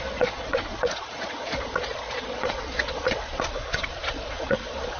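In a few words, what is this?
knocking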